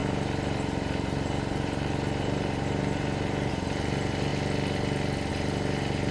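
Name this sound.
engine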